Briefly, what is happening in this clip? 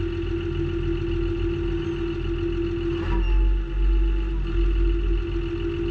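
John Deere 6930 Premium tractor's six-cylinder diesel engine running steadily, with a constant whine over a low drone.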